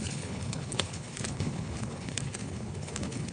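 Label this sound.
crackling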